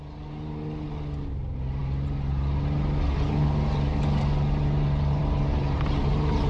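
Off-road 4x4's engine running steadily under load as it drives along a rutted dirt track, a low drone with a few faint knocks. The sound fades in over the first couple of seconds.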